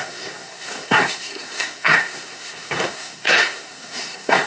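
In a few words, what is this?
footsteps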